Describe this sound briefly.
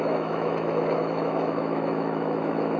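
Simulated diesel engine sound from the electric model railbus's onboard sound unit.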